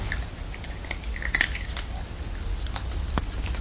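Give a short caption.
A small puppy chewing a treat.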